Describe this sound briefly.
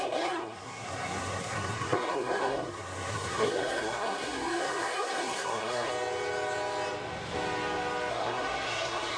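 CSX freight locomotive's air horn sounding a chord in a series of long blasts, the warning for a grade crossing.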